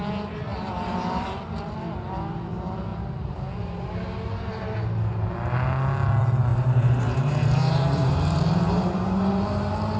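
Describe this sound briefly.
S1400-class rallycross cars racing, several small petrol engines running hard with their notes rising and falling through gear changes.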